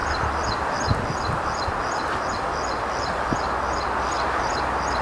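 Distant, steady roar of a Boeing 737-500's CFM56-3 turbofans at take-off thrust during the take-off roll, with a high chirp from a bird or insect repeating about three times a second over it.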